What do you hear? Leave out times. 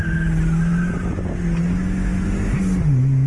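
Turbocharged Chevette's engine revving up and falling back again and again as the car is drifted, with tyres squealing at moments.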